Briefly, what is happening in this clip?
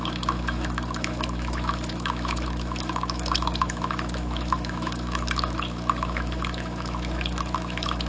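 Coffee streaming from a Cuisinart single-serve brewer's spout into a partly filled paper cup, a continuous trickling splash, over a steady low hum from the machine.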